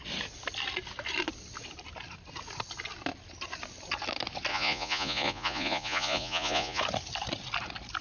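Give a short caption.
A sow and her piglets grunting and snuffling close up.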